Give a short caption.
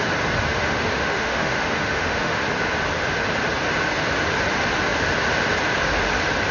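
Steady, even rain falling.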